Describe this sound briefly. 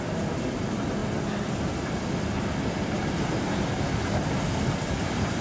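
Narrow-gauge steam locomotive No. 208 rolling slowly past with its coaches: a steady rumble and hiss of the train on the move.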